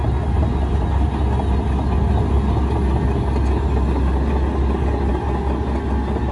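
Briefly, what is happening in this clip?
Shantui DH17 C2 LGP crawler bulldozer's diesel engine running steadily under load as it pushes a pile of soil, with the clatter of its steel tracks.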